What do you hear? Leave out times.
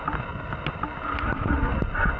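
Camera handling noise and footsteps while walking with a handheld camera: irregular knocks and rustles over a steady background hiss.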